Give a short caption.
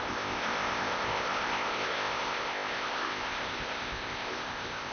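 Surf washing onto a sandy beach.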